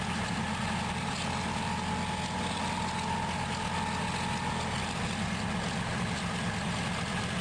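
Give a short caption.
Pratt & Whitney R-1830 Twin Wasp radial aero engine from a B-24 Liberator running steadily on a test stand, its propeller turning.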